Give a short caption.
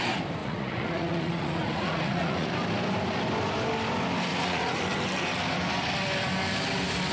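A field of enduro stock cars racing around a dirt oval, many engines running at once, their pitch rising and falling as cars accelerate, lift and pass.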